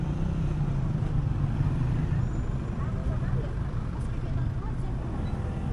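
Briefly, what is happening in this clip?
Busy street traffic: motorcycles, motorcycle-sidecar tricycles and cars running past continuously.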